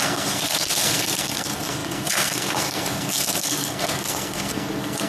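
Crisp, flaky layered crust of a baked saya çöreği (katmer-style pastry) crackling and crunching as it is torn apart by hand, in irregular bursts of crackles.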